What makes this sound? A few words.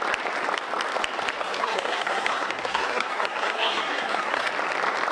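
applause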